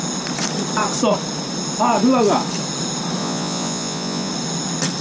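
Crickets chirping steadily in high, continuous trills. About a second in and again about two seconds in come two brief, louder pitched sounds, the first falling in pitch, the second a short run of wavering calls.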